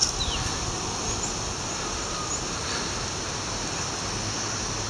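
Steady outdoor background noise: a low rumble under an even hiss, with a faint falling bird chirp just after the start and a few short, faint high chirps.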